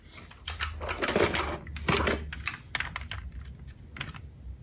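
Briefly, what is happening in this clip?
Hands handling diecast metal model cars and their packaging: irregular clicks, taps and small rattles.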